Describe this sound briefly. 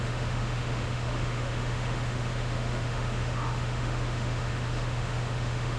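A steady low hum under an even hiss, unchanging throughout, with no clear source action on top.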